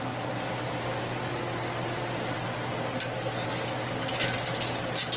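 Metal tongs clinking against a stainless steel stockpot and its perforated strainer insert while stirring boiled shrimp: one click about halfway through, then a quick run of clinks near the end, over a steady hum and hiss.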